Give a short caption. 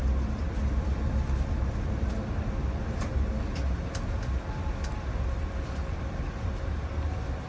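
Steady low rumble of a bus's engine and tyres on the road, heard from inside the cabin, with a faint steady hum above it.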